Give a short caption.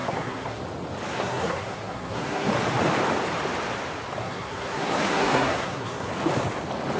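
Surf washing in.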